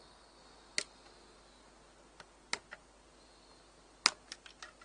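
Flush side cutters snipping soldered component leads off a circuit board: four sharp snips about a second and a half apart, with a few fainter clicks near the end.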